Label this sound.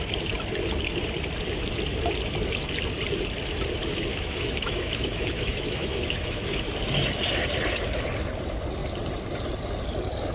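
fountain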